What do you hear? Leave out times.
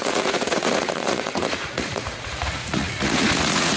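Fireworks display going off in a dense, rapid barrage of bangs and crackling from bursting shells.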